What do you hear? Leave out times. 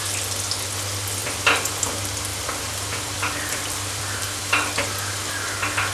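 Flour- and egg-coated egg pieces frying in hot oil in a pan, with a steady sizzle. A few short clicks and scrapes come from a metal spoon turning the pieces in the oil.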